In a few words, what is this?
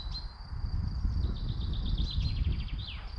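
bird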